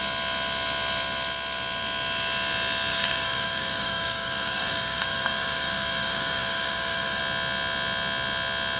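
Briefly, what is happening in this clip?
A small circulating pump and an ultrasonic transducer running in a water tank full of rising bubbles: a steady hum with several high whining tones over a hiss.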